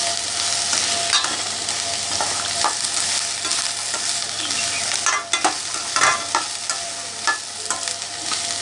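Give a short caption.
Chopped onion, beans and carrots sizzling steadily as they sauté in oil in a stainless steel kadai. A metal slotted spatula stirs them, with frequent sharp clicks and scrapes against the pan.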